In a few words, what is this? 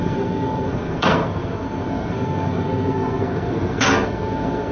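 faucet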